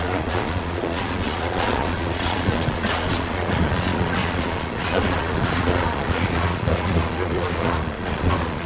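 Freight cars of a mixed CSX freight train, covered hoppers then tank cars, rolling steadily past close by: a continuous rumble of steel wheels on rail with many repeated clicks.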